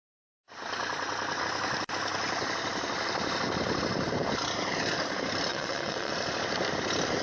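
A small fishing boat's engine running steadily, heard over wind and water noise on the phone's microphone; it starts abruptly less than a second in.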